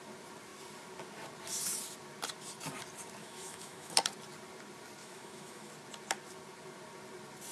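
Paper cutouts being handled and laid onto a paper phone mock-up: two short rustles of sliding paper and a few sharp clicks of card against card, the loudest about four seconds in.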